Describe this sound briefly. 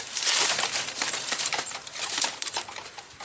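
Cut branches rustling, cracking and clattering as they are handled and dragged through the brush pile, in two spells with a lull between them. In the lull a few faint, high bird chirps are heard.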